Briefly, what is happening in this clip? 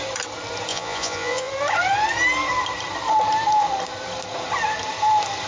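Metal spoon clicking and clinking against a ceramic bowl while a sliced cucumber, tomato and onion salad is tossed with its dressing.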